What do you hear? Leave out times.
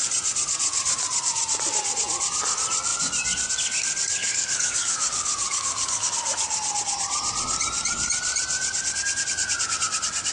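Hand-drill fire by friction: a spindle tipped with a Dame's Rocket stalk plug is spun back and forth between the palms, its tip grinding into a wooden hearth board in a fast, steady rubbing.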